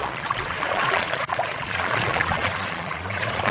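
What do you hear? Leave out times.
Shallow sea water lapping and splashing lightly around swimmers, a run of small irregular splashes over a steady wash.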